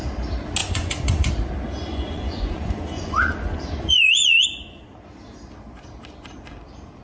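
Indian ringneck parakeet giving a short, loud warbling whistle about halfway through, the loudest sound. Before it comes a quick run of sharp clicks about half a second in and a brief rising chirp, over a low rumble of background noise that stops abruptly as the whistle starts.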